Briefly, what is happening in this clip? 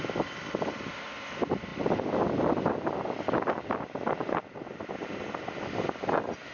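Construction-site heavy machinery.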